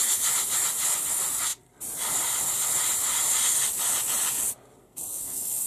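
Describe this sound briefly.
Airbrush spraying unthinned acrylic paint.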